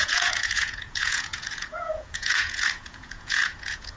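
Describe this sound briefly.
Plastic 3x3 Rubik's cube being turned by hand: quick runs of clicking and rattling as the layers twist.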